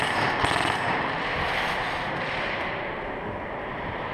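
Airsoft rifle firing two short full-auto bursts of rapid shots, one right at the start and another just before a second in.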